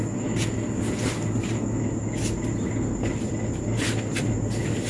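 Steady high-pitched insect trill, typical of crickets at night, over a low steady hum. Now and then there are short crackling clicks as fingers handle and peel the adhesive backing of a small metal car emblem letter.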